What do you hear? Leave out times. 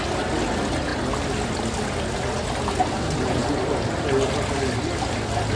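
Water running steadily down a decorative water-wall fountain into its basin, with indistinct voices murmuring underneath.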